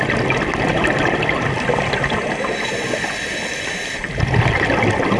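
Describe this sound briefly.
Underwater sound through an action camera's housing: a steady muffled wash of water noise.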